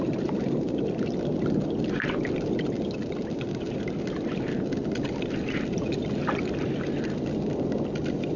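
Steady low underwater wash of water noise, broken about one and a half seconds in by one sharp snap from a pistol shrimp's claw, with a fainter snap later and scattered faint clicks.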